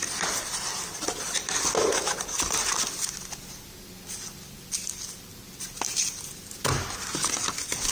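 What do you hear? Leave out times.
Watch packaging being handled by hand: paper and plastic rustling and crinkling, with scattered clicks and knocks as the cardboard watch boxes are moved and set down.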